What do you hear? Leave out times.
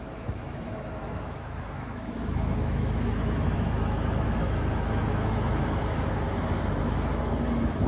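Diesel engines of a dump truck and a crawler bulldozer running under load as the dozer pushes dumped dirt.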